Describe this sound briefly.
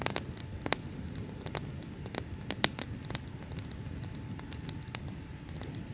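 Wood campfire crackling faintly, with scattered sharp snaps and pops from the burning branches.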